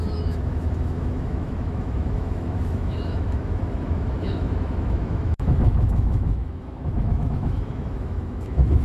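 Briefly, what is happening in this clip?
Steady low rumble of a car driving along a highway, heard from inside the cabin: engine and tyre noise.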